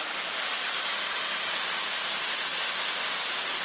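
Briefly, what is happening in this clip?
Super stock pulling tractor running at full throttle under load while hauling the sled: a loud, steady engine noise with a lot of hiss.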